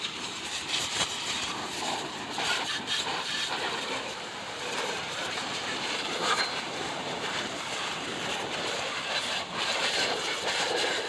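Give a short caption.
HTP high-pressure pump washer running, its lance jet hissing and spattering water onto a motorcycle's wheels and engine. The spray wavers in level as the jet moves across the bike.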